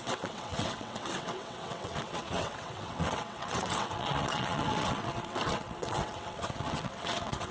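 Footsteps crunching on a gravel path while walking, an irregular series of short steps that grow louder from about two and a half seconds in.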